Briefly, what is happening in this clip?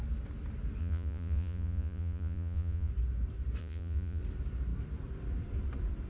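ES2G Lastochka electric train heard from inside: a steady low running rumble with a few sharp clicks.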